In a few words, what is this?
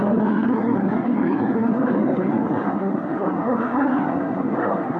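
jet aircraft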